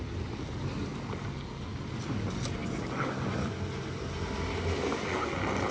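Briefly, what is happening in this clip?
Toyota RAV4 engine running steadily.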